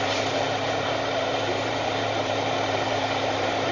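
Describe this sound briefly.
SEVE forestry mulcher on a Euromach R145 spider excavator running steadily as it shreds brush, its engine and spinning rotor making a constant hum. A few brief crackles are heard as material is struck.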